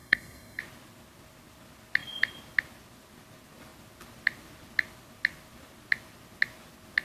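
Samsung Galaxy Note 3's on-screen keyboard clicking as a password is typed: about a dozen short, faint ticks at an uneven pace, with a brief higher tone about two seconds in.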